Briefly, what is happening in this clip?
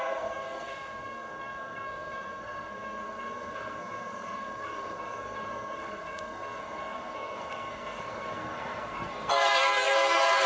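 Air horn of a BNSF EMD SD70MAC diesel locomotive sounding the grade-crossing signal: two long blasts, a short one, and a final long blast, a chord of several tones.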